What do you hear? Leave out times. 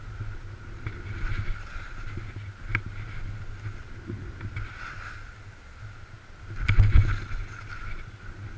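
Skis sliding and scraping over packed snow through a series of turns, with wind buffeting the camera microphone as a low rumble and uneven thumps and swells in loudness.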